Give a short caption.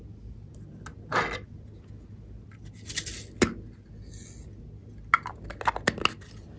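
Close-up handling of plastic containers and soft clay: scattered sharp clicks and taps of plastic boxes and lids, with a few longer peeling and scraping sounds as clay shapes come out of a plastic mold and lids are worked open.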